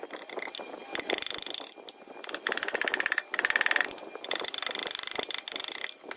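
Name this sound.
wood chisel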